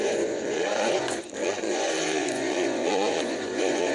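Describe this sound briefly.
Dirt bike engine on a trail ride.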